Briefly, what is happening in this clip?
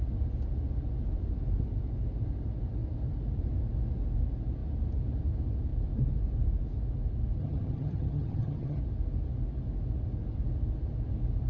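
A car on the move: a steady low rumble of engine and road noise.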